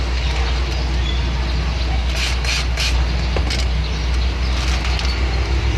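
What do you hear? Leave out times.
Hand trigger spray bottle squirting soapy water onto car window glass in short hissing bursts.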